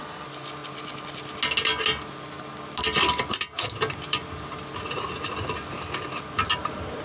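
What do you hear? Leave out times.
Irregular clinks, clicks and rattles of metal parts and hand tools being handled while a bench drill is taken apart, its cover, screws and switch parts knocking on the metal casting.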